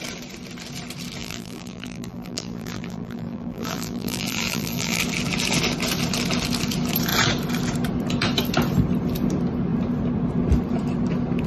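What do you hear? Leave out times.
Shiny chocolate wrappers crinkling and tearing as they are unwrapped by hand.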